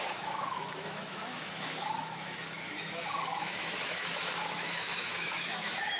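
A few short chirping animal calls, each rising and falling in pitch, a second or more apart, with a couple of sharp clicks.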